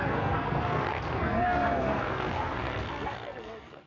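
Several voices talking over one another, with a motorcycle engine running underneath in the background. The sound cuts off abruptly at the very end.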